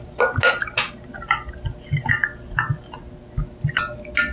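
Wooden stirring stick clinking and knocking against the side of a glass measuring jug while stirring strawberry milk: about a dozen irregular light clicks, some with a short ringing tone.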